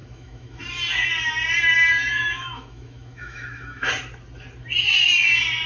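A cat meowing: one long, drawn-out meow about half a second in, then a shorter meow near the end that falls in pitch, with a brief click between them, over a steady low hum.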